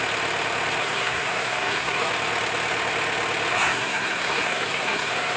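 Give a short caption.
Belarus MTZ-82.1 tractor's four-cylinder diesel engine idling steadily, freshly reassembled and just started.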